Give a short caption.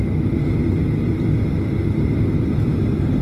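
Airliner's jet engines running at idle, heard inside the cabin.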